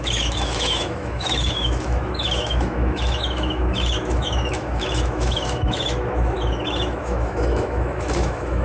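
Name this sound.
budgie chick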